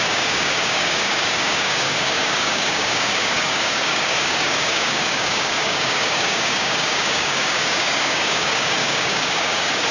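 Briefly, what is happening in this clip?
Very heavy rain falling, an even, unbroken hiss.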